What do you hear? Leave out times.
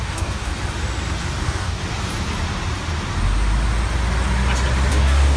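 Steady city traffic rumble.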